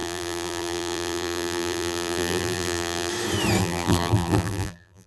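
Cordless drill running steadily as it bores a drainage hole through the floor of a bathtub; near the end the motor note wavers and drops under load, and it stops about four and a half seconds in. A few light knocks follow.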